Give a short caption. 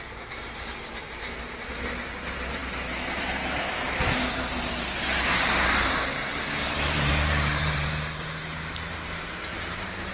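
Street traffic.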